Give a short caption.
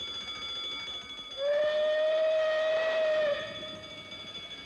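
A platform electric bell ringing continuously.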